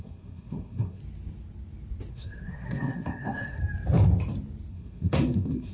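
Small clicks and rattles of a screwdriver and screws as the choke cover screws on a Rochester carburetor are backed out, with two louder knocks about three and a half and five seconds in as the carburetor is handled and turned on the cloth. A faint thin high tone runs for about a second and a half near the middle.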